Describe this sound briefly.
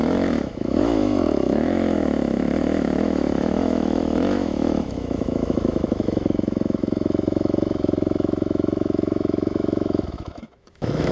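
Dirt bike engine running and revving under load while riding over rough ground, with occasional knocks and clatter.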